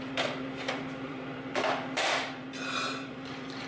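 Wooden spoon knocking and scraping against a glass mixing bowl while stirring walnuts into thick banana cake batter: a few sharp knocks, the loudest a little past two seconds in, then a short scrape.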